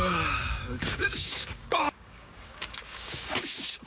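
A young man's gasp, a short cry falling in pitch, then breathy exhales, one of them a sigh.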